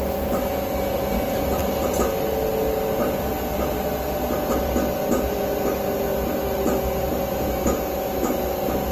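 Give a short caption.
Renfe Cercanías commuter train heard from inside the carriage while running: a steady low rumble of wheels on track under a constant hum, with scattered faint clicks.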